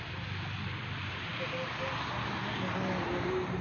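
A car passing on the street, its tyre and engine noise a steady rush that swells gradually.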